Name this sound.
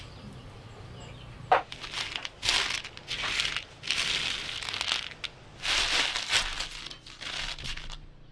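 pouring water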